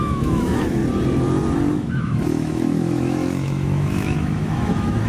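Heavy wind rumble on the microphone over an outdoor marching crowd, with distant voices and a few thin, gliding high calls.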